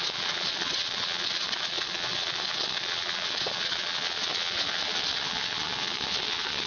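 Homemade ball mill running: as the drum turns on its rollers, the heavy shot puts and glass marbles inside tumble over each other in a steady, dense clatter, grinding charcoal.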